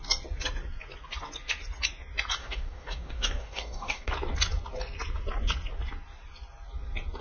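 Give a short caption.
Two people biting into and chewing fried chicken lollipops, close to the microphone, with many small sharp mouth clicks all the way through. A steady low hum runs underneath.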